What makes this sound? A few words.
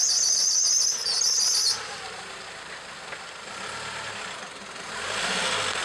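pickup truck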